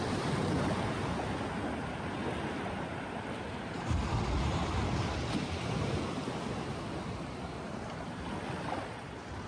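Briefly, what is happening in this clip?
Small sea waves breaking and washing up onto the shore.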